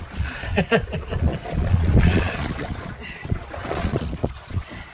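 Sea water sloshing and splashing around a sailboat's stern swim step, with wind buffeting the microphone and a couple of sharp knocks about one and two seconds in.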